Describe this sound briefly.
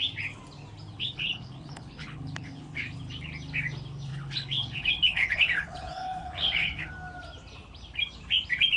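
Red-whiskered bulbul singing.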